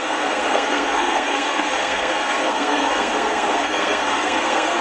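Steady rushing noise with no distinct tones or events, even throughout.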